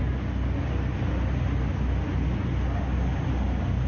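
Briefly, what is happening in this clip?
Tour boat under way: its engines run with a steady low hum beneath the continuous rush of churning water.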